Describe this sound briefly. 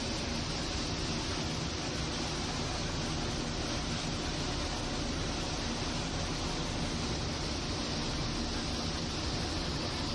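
High-speed passenger boat under way: a steady low engine drone mixed with rushing wind and water noise.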